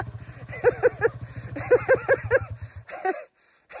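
A small motorcycle engine running low and slow, dying away about three seconds in as the bike stalls or goes down, under bursts of short high-pitched laughter in quick runs of four or five.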